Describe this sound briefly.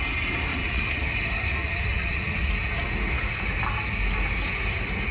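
Sink faucet running in a steady stream while a saxophone mouthpiece is rinsed by hand under cold water.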